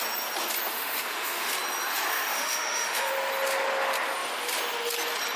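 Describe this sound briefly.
Road traffic: buses, cars and trucks running along a busy multi-lane street, a steady noise with occasional sharp clicks and a few brief faint high squeals.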